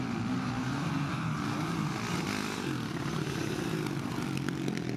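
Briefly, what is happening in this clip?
Several motocross bikes' engines revving hard as they pass on the track, their pitch rising and falling with the throttle.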